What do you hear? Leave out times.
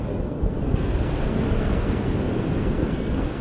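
Ocean surf breaking and washing over the shallows around the wader's legs: a steady, loud rush of whitewater.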